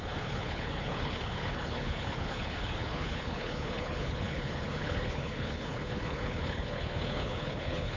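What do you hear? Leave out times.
Kubota M6040 narrow tractor's four-cylinder diesel engine running steadily.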